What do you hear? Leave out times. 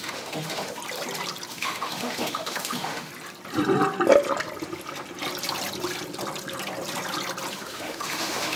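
Kitchen tap running into a stainless steel sink while a gutted trout is rubbed clean under the stream, water splashing off the fish and hands.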